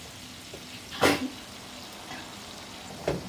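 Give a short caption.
A metal slotted spatula scrapes and taps against a non-stick frying pan, stirring tomatoes and spices sautéing in oil, with a low steady sizzle between the strokes.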